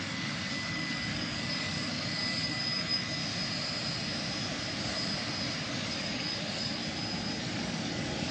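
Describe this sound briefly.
Steady jet aircraft noise: a continuous rush with a thin high whine.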